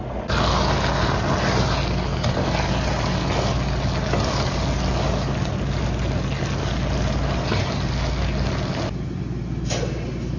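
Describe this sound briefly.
Spaghetti cooking in a tomato broth in a pot while it is stirred with a spatula.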